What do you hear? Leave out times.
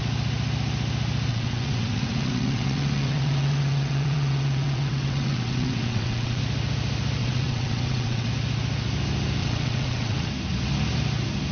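Turbocharged 5.3 L LS V8 airboat engine running at idle on a freshly installed Megasquirt 2 fuel injection controller.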